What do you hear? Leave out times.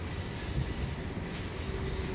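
Electric passenger train running, heard from inside the carriage: a steady rumble of wheels on rail with a faint electric hum.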